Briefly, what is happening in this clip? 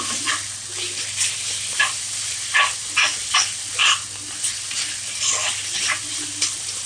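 Hakka noodles and vegetables being tossed and mixed in a hot nonstick pan with two plastic spoons.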